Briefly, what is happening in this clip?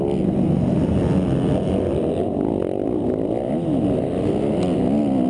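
A 250 cc four-stroke motocross bike's engine heard from on board, loud throughout. The revs climb and drop back again and again as the throttle is worked and the gears change around the track.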